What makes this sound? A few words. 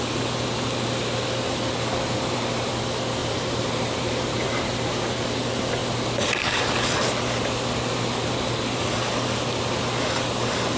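ambient noise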